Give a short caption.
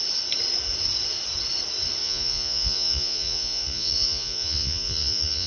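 Night insects chirping steadily.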